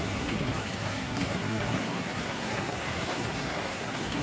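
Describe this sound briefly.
Heavy rain falling steadily on corrugated sheet roofs and a waterlogged courtyard, with scattered sharp drop impacts.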